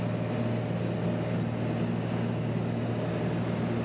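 Light aircraft's engine and propeller running steadily in flight, heard inside the cockpit as an even drone with no change in pitch.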